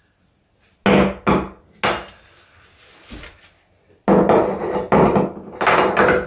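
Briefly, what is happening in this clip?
Metal tub key knocking and clanking in a bathtub drain and against the tub as the drain flange is turned to tighten it. The knocks come in irregular runs.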